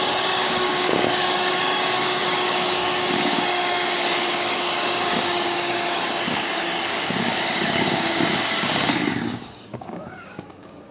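Kenwood electric hand mixer running at speed, its beaters whirring through whipped egg whites with sugar and oil in a plastic bowl, with a steady motor whine and a few knocks. It is switched off near the end, and a few faint clicks follow.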